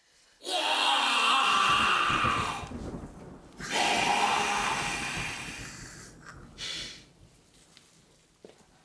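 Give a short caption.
Three long, breathy, rasping vocal outbursts, each fading away, from a possessed woman. A few faint clicks and rustles follow.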